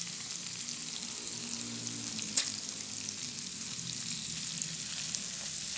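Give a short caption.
Sliced onion, garlic and chilies sizzling in a frying pan with tomato sauce just poured in, stirred with a spatula.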